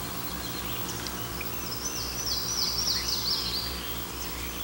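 A songbird sings a quick run of about seven repeated falling notes, starting about two seconds in, over a steady low background hum.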